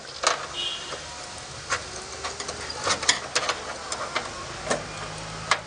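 Tractor engine running steadily with a low hum, with sharp metallic clicks and knocks scattered over it.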